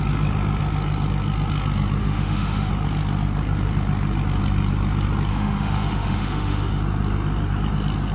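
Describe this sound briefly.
Combine harvester's diesel engine running steadily under load while it cuts and threshes rice, a constant low hum under a rattling mechanical noise.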